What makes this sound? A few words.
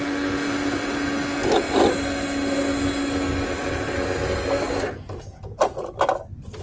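toy garbage truck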